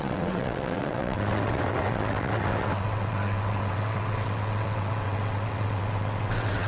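A heavy-vehicle engine idling: a steady low drone over outdoor traffic noise, starting suddenly about one and a half seconds in.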